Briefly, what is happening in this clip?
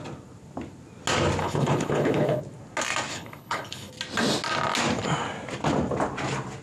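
Irregular knocks, scrapes and rustles of loose debris being disturbed.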